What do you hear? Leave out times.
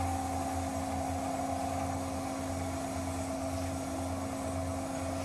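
Hyd-Mech S-20A horizontal band saw running idle with no cut, its blade drive and hydraulics humming steadily.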